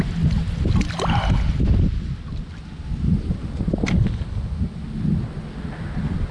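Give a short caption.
Wind buffeting the microphone in uneven gusts.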